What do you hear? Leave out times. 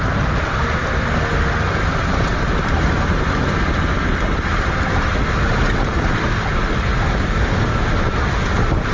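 Wind buffeting the microphone over the steady running of an open jeep's engine and its tyres on a dirt track.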